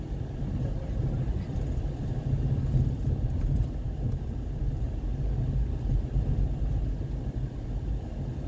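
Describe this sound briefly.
Car driving on an unpaved dirt road, heard from inside the cabin: a steady low rumble of engine and tyres, with a few brief knocks.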